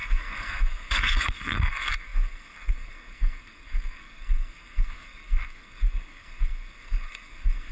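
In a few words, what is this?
footsteps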